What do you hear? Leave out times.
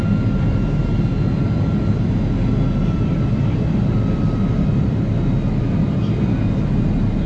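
Airbus A330 jet engines and airflow heard inside the passenger cabin: a steady loud rush.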